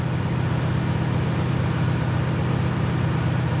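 Borehole drilling rig's engine running steadily, a low, even drone.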